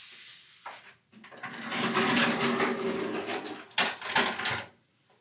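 Handling noise at a wooden lectern: a loud rustling scrape lasting about two seconds, a brief break, then a second, shorter one.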